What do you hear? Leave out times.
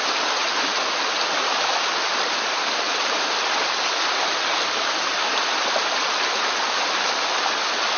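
Shallow rocky stream flowing over and between stones: a steady, even rush of water.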